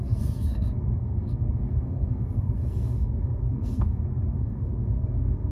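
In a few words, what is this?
touchscreen taps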